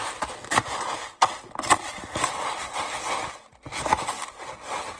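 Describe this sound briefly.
A silicone spatula stirring crisp rice cereal into melted marshmallow in a plastic container: a dense crunchy rustle of the cereal with sharp clicks and scrapes.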